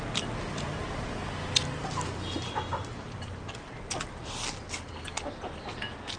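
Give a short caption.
Wooden chopsticks clicking and scraping against a porcelain rice bowl, with chewing sounds: a string of short sharp clicks.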